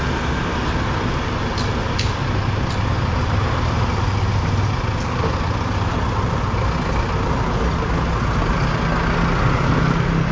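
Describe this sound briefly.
Street traffic: passing motor vehicles run steadily as a continuous rumble.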